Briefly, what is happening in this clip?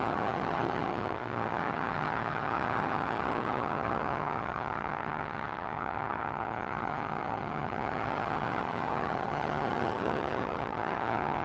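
Steady motorway traffic: a continuous rush of tyres and engines as lorries, cars and a coach go by, with no single vehicle standing out.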